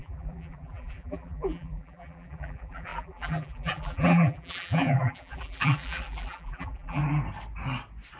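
Two beagles play-fighting, making short, rough growling noises in a quick run of bursts from about three seconds in.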